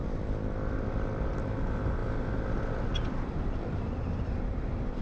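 Wind rushing over the microphone of a moving Yamaha NMAX scooter at about 65 km/h, with the scooter's engine running steadily under it and a faint steady whine.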